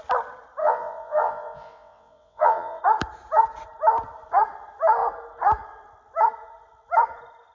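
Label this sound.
dog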